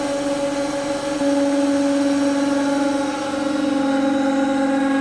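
Hydraulic press's pump motor running with a steady, even-pitched hum and whine while the ram builds up load. The hum gets slightly louder about a second in.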